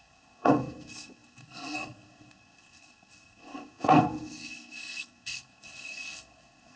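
Two light knocks of a sawn carob-wood block handled on the metal saw table, about a second in and about four seconds in, followed by faint brushing as a hand rubs across the block's sawn face.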